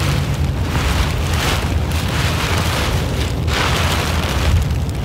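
Parachute canopy fabric rustling in short bursts, several times, as it is pressed flat and folded to push the air out, over a steady low rumble.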